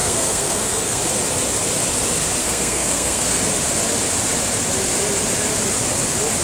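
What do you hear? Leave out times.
Brown floodwater rushing and churning through a concrete drainage channel and spilling over small weirs: a steady, loud rush of water.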